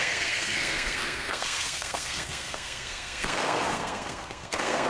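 Fuse of a Deto-Nation firework hissing and spraying sparks, then two sharp bangs about a second apart in the second half as its tubes fire, with hissing between them.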